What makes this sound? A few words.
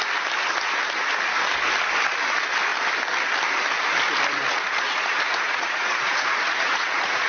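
applause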